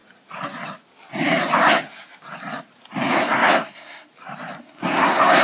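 Montblanc 234½ fountain pen with a left oblique nib scratching across paper in a series of separate strokes, about seven, each lasting from a third of a second to nearly a second, with short pauses between them.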